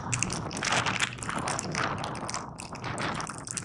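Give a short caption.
Skis hissing and scraping over packed snow through a run of turns.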